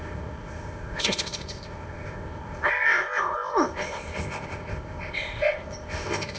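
Black-and-white cat giving one wavering, drawn-out yowl about two and a half seconds in, lasting about a second, while held on its back and squirming. A few brief noisy bursts come before and after it.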